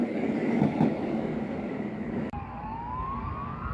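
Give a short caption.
Regional electric multiple units passing through a station.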